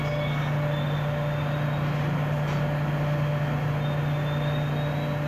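Seoul Subway Line 9 car interior: steady low hum with a few faint higher tones from the train's running equipment as it draws up at a station platform.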